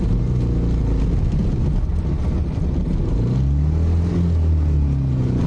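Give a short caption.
Vehicle driving slowly over a rough gravel road: a loud, steady engine and road rumble.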